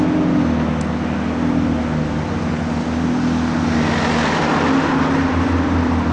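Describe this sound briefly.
Sports car engines idling with a steady low drone.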